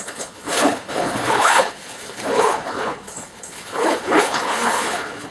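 A zipper on a padded gig bag being pulled open in several long rasping strokes.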